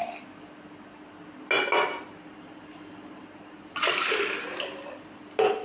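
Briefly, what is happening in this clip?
Water poured in short spells from a stainless steel jug into a glass jar, with clinks and knocks of metal and glass.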